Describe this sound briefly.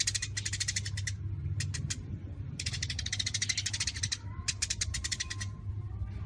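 Eurasian tree sparrows chattering: bouts of rapid, dry, high chirps, broken by short pauses, over a steady low hum.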